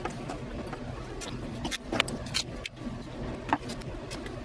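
Scattered clicks, crackles and snaps of a wiring harness being handled as its shielding and tape are stripped off, over a steady low hum. Two sharper snaps stand out in the second half, a second and a half apart.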